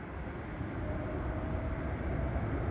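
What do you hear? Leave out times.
Boeing 747 jet engines rumbling as the airliner rolls along the runway, with a faint whine that rises in pitch.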